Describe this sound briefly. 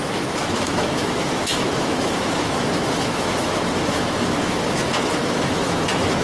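Steady rain falling and pattering on surfaces.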